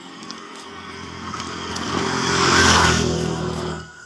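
A motor vehicle's engine coming closer and growing louder, loudest about three seconds in, then cutting off suddenly.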